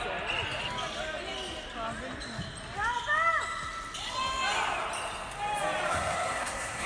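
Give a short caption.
Live basketball play in a large gym: a ball bouncing on the hardwood court and sneakers squeaking sharply several times, over the steady murmur of spectators' voices echoing in the hall.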